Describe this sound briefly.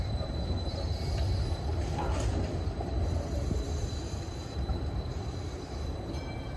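A moving vehicle: a few sharp knocks and two brief squeals.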